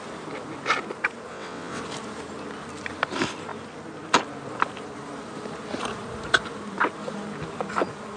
Ferme de Belleprade - A young calf is born during the night, he suck his mother pie with a lot of fly around.
A young calf is born during the night, he suck his mother pie with a lot of fly around.
Recorded in a field from the 'Ferme de Belleprade' on the morning of July, 18th, 2013.
Recorded with a MS Setup (Schoeps CCM41+CCM8) and a Sound Devices 788T Recorder.